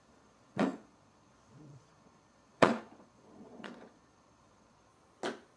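Sharp taps and clacks of a marker and game pieces being set down on a whiteboard game board: three loud knocks about two seconds apart, with softer rustling handling sounds between them.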